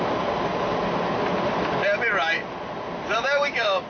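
Steady engine and road noise inside the cab of a moving semi-truck. A man's voice sounds briefly twice in the second half.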